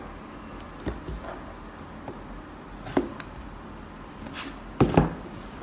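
A cardboard product box being handled and turned over in the hands: scattered light taps and knocks of cardboard, with a pair of louder knocks near the end as it is set down on a table.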